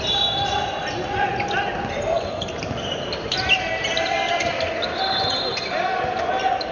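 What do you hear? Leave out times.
Basketballs bouncing on a hardwood gym floor amid the indistinct shouts and chatter of players and onlookers, echoing in a large gym.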